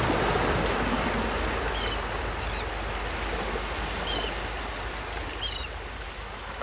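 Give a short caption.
Sea waves washing on a shore, a steady rushing noise, with a few short high chirps over it.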